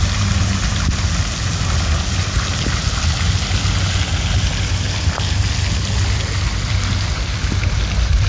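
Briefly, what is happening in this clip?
Pond fountain spraying and splashing steadily, with a low rumble under it and a few short sharp clicks.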